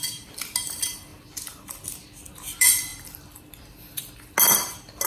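A metal spoon clinking and scraping in a ceramic bowl, light clicks with a brief ring. Near the end come two much louder sharp knocks in quick succession.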